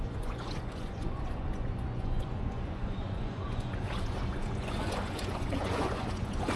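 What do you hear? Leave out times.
Packraft paddling: a paddle dipping and splashing in the water.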